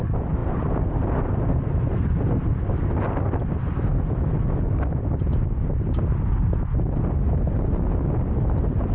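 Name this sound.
wind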